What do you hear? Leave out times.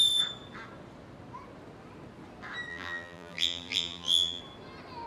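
Handler's shepherd's whistle giving herding commands to a stock dog working ducks.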